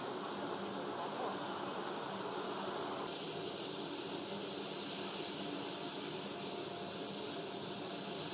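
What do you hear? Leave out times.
Engines of a turboprop military cargo plane running steadily, a loud whine over a noise of propeller wash, changing suddenly in level a few times where the footage is cut.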